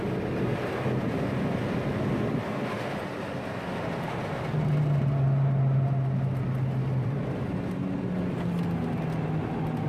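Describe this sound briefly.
Turbocharged Hyundai Tiburon 2.0-litre four-cylinder engine running hard on track, heard from inside the cabin over road and wind noise.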